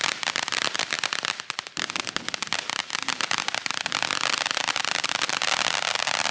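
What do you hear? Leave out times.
Ground fountain firework spraying sparks: a steady hiss thick with fast crackling pops.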